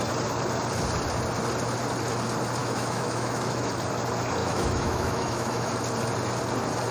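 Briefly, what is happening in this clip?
Steady heavy rain: an even rushing hiss that does not let up, with a low steady hum underneath.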